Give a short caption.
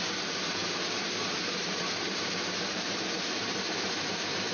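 Stuart No.1 single-cylinder model steam engine running on compressed air, its exhaust giving a steady, even hiss.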